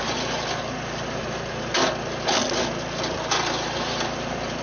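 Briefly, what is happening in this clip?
Small engine of a log splitter running steadily.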